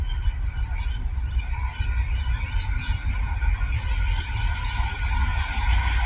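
Small birds chirping while a 3000/3100 class diesel railcar set approaches. Its steady hum and whine grow louder from about one and a half seconds in, over a constant low rumble.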